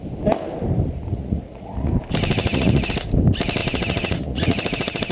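G&G CM16 Raider-L airsoft electric rifle firing three bursts of full-auto, about a second each with short pauses between, starting about two seconds in.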